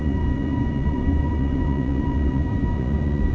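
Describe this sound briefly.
Airbus A320neo jet engines and airflow heard from inside the passenger cabin during the climb after takeoff.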